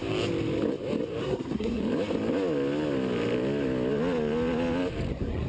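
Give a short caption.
Motocross bike engine revving hard and dropping off again and again as the rider accelerates, shifts and rolls off for corners and ruts. Heard from a helmet-mounted camera, with wind rushing on the microphone.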